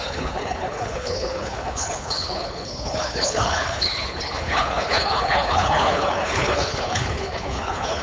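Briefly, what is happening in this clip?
A basketball dribbled on a wooden gym floor, its bounces echoing in a large gym, with players and spectators calling and shouting throughout.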